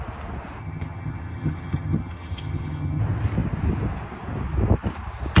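Travel trailer's rear access door pushed shut, landing with one sharp bang near the end.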